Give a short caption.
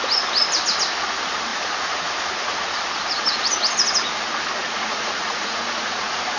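Steady rush of stream water running, with three short bursts of quick, high bird chirps.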